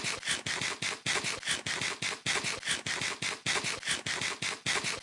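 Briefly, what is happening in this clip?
Corn on the cob being bitten and chewed fast, close to the microphone.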